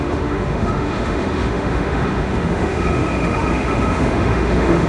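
Washington Metro train pulling into a station platform: a steady low rumble of wheels on rail with a thin, steady high-pitched whine over it, growing a little louder near the end.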